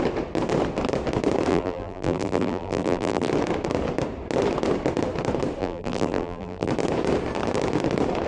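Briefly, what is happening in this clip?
Aerial fireworks bursting in a dense, continuous barrage of overlapping bangs, one report running into the next with no pause.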